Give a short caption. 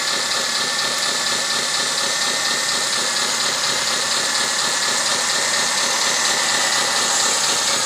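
Hydraulic model CAT excavator running as it digs and swings.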